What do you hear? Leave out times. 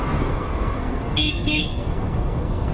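Motorcycle running steadily under way, its engine mixed with road and wind rumble.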